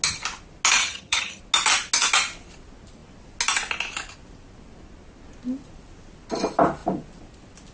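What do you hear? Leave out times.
Metal spoon scooping mayonnaise out of a container onto a plate of food: a run of short, irregular clinks and scrapes of the spoon against the container and the plate.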